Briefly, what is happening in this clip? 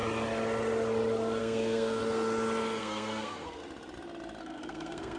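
Echo PB-770 backpack leaf blower's two-stroke engine running at a steady high speed, sounding strong.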